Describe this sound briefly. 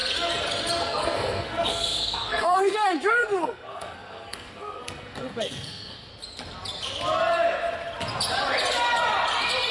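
Indoor basketball game with a ball bouncing on the hardwood court and shoes squeaking sharply a few times, with spectators' voices echoing in the gym throughout.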